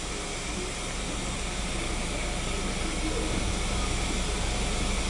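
Busy street-market ambience: a continuous rushing hiss and low rumble, with faint voices in the background.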